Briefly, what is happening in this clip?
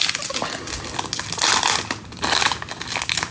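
Wrapper of a Prizm basketball card cello pack being torn open and crinkled by hand.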